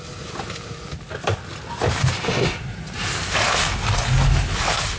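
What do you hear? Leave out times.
A Tesla Model 3's car door shuts with a loud thump.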